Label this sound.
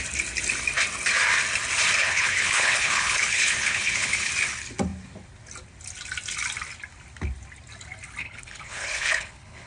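water tap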